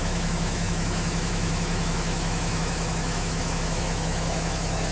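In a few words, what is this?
pressure washer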